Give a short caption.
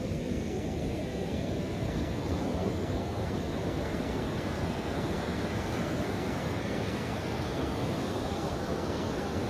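Ocean surf breaking on a sandy beach: a steady rushing wash of waves that slowly swells and eases as sets break and run up the sand.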